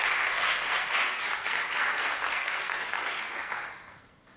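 Audience applauding, with many hands clapping, dying away about four seconds in.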